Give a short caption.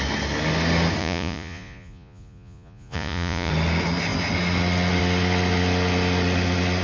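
Girmi electric mini chopper running as it purées tuna and capers into a creamy sauce base, in two runs.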